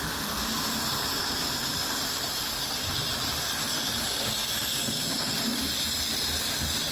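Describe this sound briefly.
OO gauge model train running on its track: a steady whir of the small electric motor and wheels on the rails.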